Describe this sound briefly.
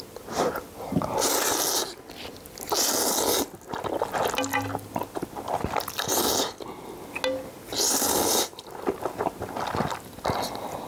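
A person eating spicy instant ramen noodles close to the microphone: a series of loud slurps of noodles and broth, with wet chewing and mouth clicks in between.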